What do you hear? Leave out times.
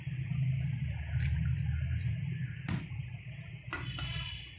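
An egg tapped on the rim of a steel pot and cracked into mashed kabab mixture: a few sharp taps.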